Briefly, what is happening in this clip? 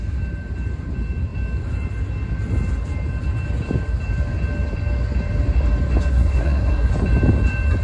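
Freight cars of a mixed freight train rolling past close by.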